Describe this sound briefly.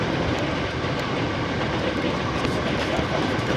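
Hankyu Kyoto Line electric train running, heard from inside the front car: a steady rumble and hiss of wheels on rail with scattered clicks over rail joints and two brief swells.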